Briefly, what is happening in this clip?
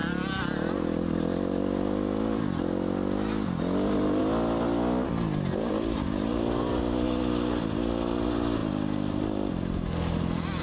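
Kawasaki KX250F four-stroke single-cylinder motocross engine being ridden hard, its pitch repeatedly climbing under throttle and dropping at each shift or chop of the throttle.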